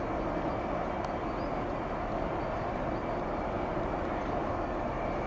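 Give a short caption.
Steady rumble and hum of stabled diesel locomotives idling at a depot.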